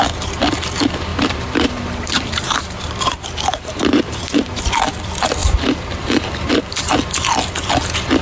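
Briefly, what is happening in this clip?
Hard clear ice being bitten and chewed.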